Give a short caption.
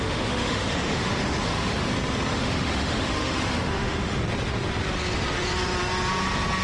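IAME KA100 100cc two-stroke kart engine run hard around a track. Its pitch climbs steadily along each straight and drops back sharply several times as the throttle comes off for the corners.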